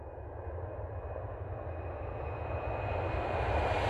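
Airplane engine noise, a rumble and rush that grows steadily louder, with a faint high whine held over it.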